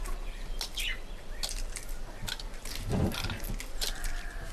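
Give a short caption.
Shells of hard-boiled chicken eggs crackling in quick irregular clicks as they are peeled by hand.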